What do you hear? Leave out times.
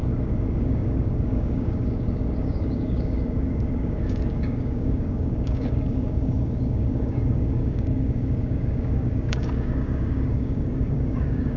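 A steady low motor drone with a constant hum running throughout.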